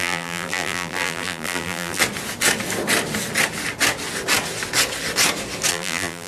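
Scissors cutting through brown pattern paper: a steady run of snips, about two a second.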